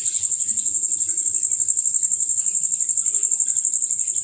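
Cricket trilling steadily, a continuous high-pitched trill made of rapid, even pulses.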